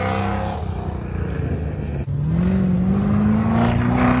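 Chevrolet C7 Corvette's V8 accelerating hard away from a standstill: the revs climb, dip briefly about two seconds in as it shifts, then climb again and ease off at the very end.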